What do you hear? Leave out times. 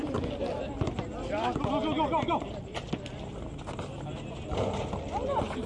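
Several voices calling and talking on an outdoor basketball court, with scattered sharp knocks of a basketball bouncing on concrete.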